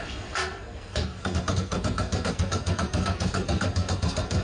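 Metal ladle rapidly knocking and scraping against a large kadai while tossing biryani rice, starting about a second in at about seven knocks a second, over a low hum.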